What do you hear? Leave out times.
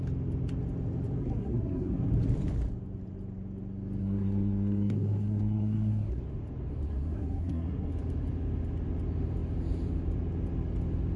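2003 Subaru Impreza WRX STi's turbocharged flat-four engine running on track.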